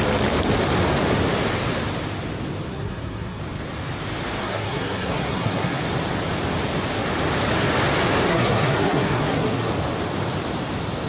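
A few last claps in the first moment, then an even rushing noise like surf or wind. It swells to its loudest about three quarters of the way through and eases near the end.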